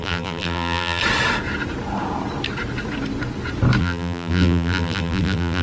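Small plastic clicks, taps and scraping as the opened earcup of a Logitech H800 wireless headset is handled and its battery cable is pressed into place. There is a short rustle about a second in and a couple of soft knocks later on.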